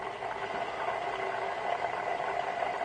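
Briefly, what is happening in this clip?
Small electric motor and gear train inside a vintage Hamm's Beer motion sign running steadily, a continuous whirring rattle with a faint steady tone, as it turns the sign's changing picture panels.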